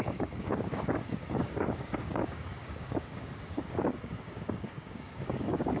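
Wind buffeting the microphone in irregular gusts over the noise of a moving vehicle.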